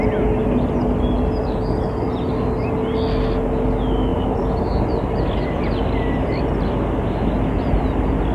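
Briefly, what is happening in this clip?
Small birds chirping on and off over a low, steady outdoor background rumble.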